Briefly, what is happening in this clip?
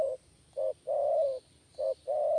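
Spotted dove cooing: about nine low coo phrases in quick succession.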